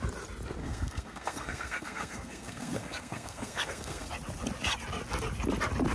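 German Shepherd dogs panting as they trot through long grass, loudest near the end as one comes up close.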